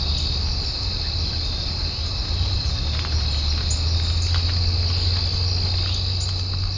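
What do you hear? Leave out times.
Evening field ambience: a steady high-pitched insect drone with scattered bird chirps over a low rumble.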